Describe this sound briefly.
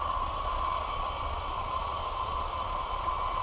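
Jet engines of a USAF B-52 bomber taxiing and turning on the runway: a steady high whine over a jet rush and low rumble, holding at taxi power.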